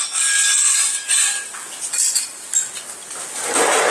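Metal clanks and clatter as a backplate harness and its tank strap are set against a small scuba tank, with a brief ringing. A few lighter knocks follow, then a short scraping rustle of strap webbing near the end.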